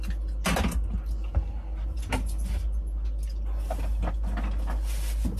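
A few sharp clinks and knocks of a utensil against a pot, the loudest about half a second in, over a steady low hum. A soft hiss runs through the last two seconds or so.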